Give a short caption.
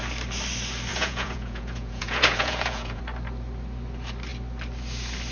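A hand rubbing a sheet of paper pressed onto a homemade gelatin printing plate, burnishing it to pull a print: a steady run of dry rubbing strokes.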